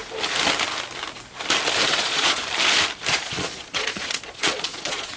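Clear plastic packaging crinkling and rustling as sheets of sticker labels are pulled out of a plastic bag among bubble wrap, a steady run of irregular crackles and rustles.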